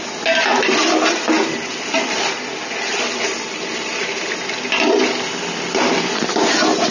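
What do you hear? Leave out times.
Metal spatula stirring and scraping chicken pieces through frying masala gravy in a metal pot, with repeated scrapes and clinks against the pot over a steady sizzle.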